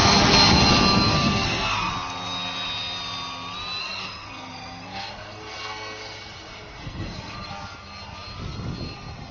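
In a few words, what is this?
RC airplane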